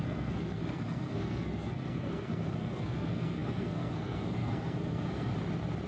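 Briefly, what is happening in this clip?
The radial engines of a Boeing B-17G Flying Fortress running at low taxi power: a steady, deep propeller drone.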